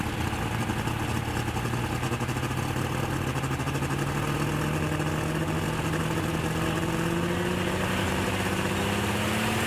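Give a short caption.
Unlimited super stock pulling tractor's engine at full throttle down the track, its pitch climbing slowly and steadily.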